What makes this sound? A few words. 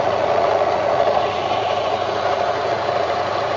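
milling machine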